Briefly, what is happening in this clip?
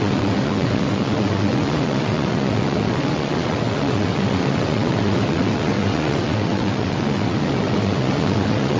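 BAIC BJ20's 1.5-litre turbo engine running on a chassis dynamometer under a steady loud rush of air and roller noise, with a low drone.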